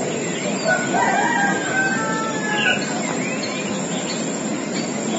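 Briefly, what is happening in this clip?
Rural dusk ambience: a steady high-pitched insect trill throughout.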